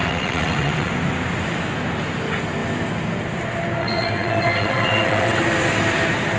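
Steady motor-vehicle noise with a low engine hum, with a few faint high thin tones about halfway through.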